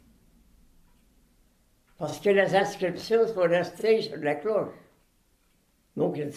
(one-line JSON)
{"title": "Floreffe, Belgique - Old man memories", "date": "2010-12-14 16:00:00", "description": "An old man memories : Florimond Marchal. He tells a friend, Bernard Sebille, his old remembrances about the local bells. This old kind guy lost his set of false teeth, it was hard for him to talk. He went to paradise on 2011, sebtember 3.", "latitude": "50.44", "longitude": "4.76", "altitude": "87", "timezone": "Europe/Brussels"}